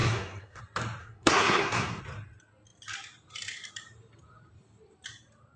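Metal clanks and scrapes of locking C-clamp pliers being handled and worked loose from an aluminium sliding-door frame, with one sharp knock about one and a half seconds in, then fainter scattered taps.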